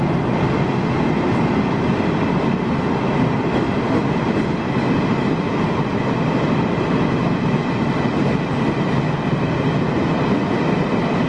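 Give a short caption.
Chu-Kuang Express passenger coaches running out of an underground station.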